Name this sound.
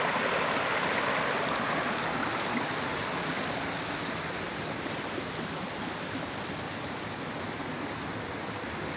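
stream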